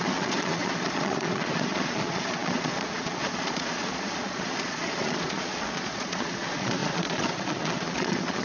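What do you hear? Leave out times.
Dog sled gliding over packed snow behind a two-dog team.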